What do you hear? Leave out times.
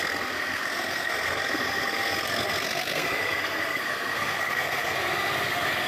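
Diesel tractor engine, an Eicher 380, running steadily.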